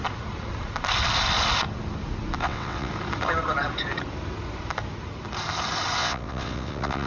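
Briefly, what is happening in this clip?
A Panasonic pocket radio modified as a Panabox spirit box, sweeping the FM band.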